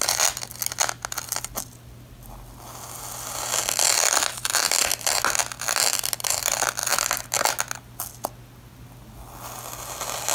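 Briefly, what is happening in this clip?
Knife blade slicing through packed kinetic sand, a crisp crunchy crackle on each cut.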